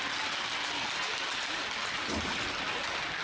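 Spectators applauding: a steady patter of clapping.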